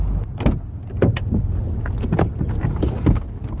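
A string of sharp clicks and knocks from a car roof cargo box and car body being handled: the box's lid shut and latched and a car door opened, the loudest knock a little past three seconds in.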